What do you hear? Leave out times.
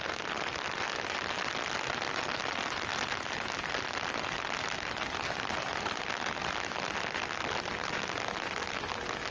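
Steady rain falling, a dense, even patter of drops close to the microphone.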